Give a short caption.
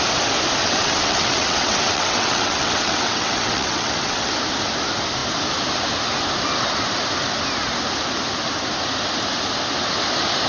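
Steady, even rush of water noise, with no clear swells or breaks in level.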